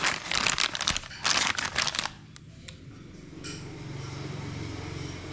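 Plastic packaging around new strut mounts rustling and crinkling as the parts are handled, in several loud bursts over the first two seconds. After that a quieter low steady hum.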